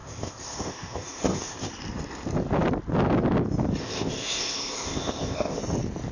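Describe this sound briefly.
Gusts of wind buffeting the microphone, mixed with an electric Traxxas E-Maxx RC monster truck running over loose gravel.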